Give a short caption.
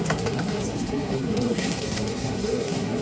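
Steady drone of an Airbus A320-family airliner's jet engines running at low power on the ground, heard inside the cabin, with a constant hum tone over a low rumble.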